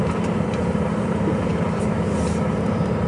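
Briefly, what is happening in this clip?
HGV lorry's diesel engine idling steadily while the truck waits stationary, heard from inside the cab.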